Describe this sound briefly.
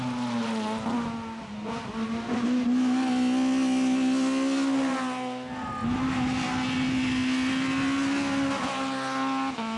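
Suzuki Swift hillclimb race car's engine running hard at high revs as it climbs. Its note holds, drops and climbs again several times.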